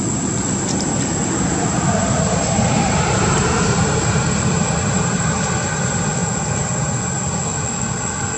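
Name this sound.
engine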